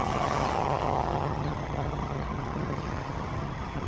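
Steady city road-traffic noise picked up by a camera on a moving bicycle, with wind rumbling on the microphone.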